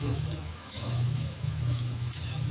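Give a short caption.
Metal spoon scraping thick paste out of a steel mixer-grinder jar and scooping it into a small plastic cup: scattered clicks and short scrapes.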